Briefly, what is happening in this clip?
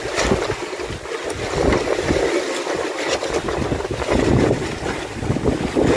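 Gusty wind buffeting the microphone over the wash of sea water against a wooden outrigger fishing boat.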